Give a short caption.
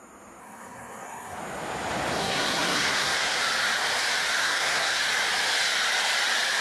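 EP07 electric locomotive and its train of passenger coaches passing through the station without stopping.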